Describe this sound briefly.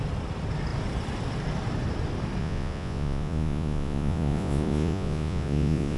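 A car running with a steady low rumble of engine and road noise.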